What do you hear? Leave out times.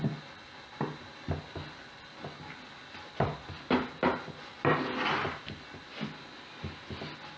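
Wooden rolling pin rolling out bread dough on a wooden board: irregular wooden knocks and thuds as the pin is pressed, rolled and set down.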